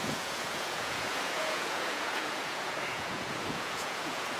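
Steady rushing noise of wind on the microphone together with ocean surf on a beach.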